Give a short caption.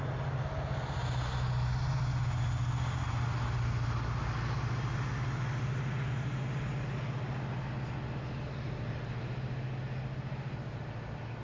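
A heavy engine running steadily close by.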